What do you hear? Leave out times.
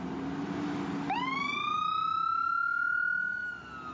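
Fire engine siren wailing in slow repeated rises and falls over the rumble of the engine.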